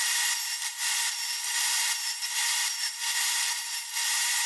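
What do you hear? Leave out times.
Table saw running and cutting through a wooden board, sawing noise that swells and eases as short blocks are crosscut off one after another.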